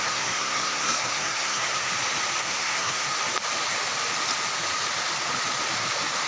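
Steady rushing of flowing stream water, with a faint steady high tone above it.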